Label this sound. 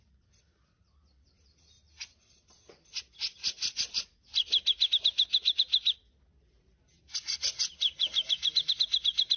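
bulbul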